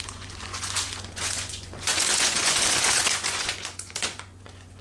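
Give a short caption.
A clear plastic cake bag crinkling and rustling as a cake is slid into it and the top gathered and twisted closed.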